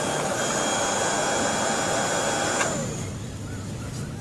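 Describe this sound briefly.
Small nail polish dryer's fan motor running steadily.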